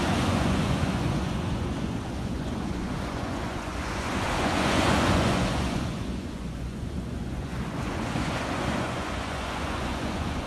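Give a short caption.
Small ocean waves breaking and washing up a sand beach.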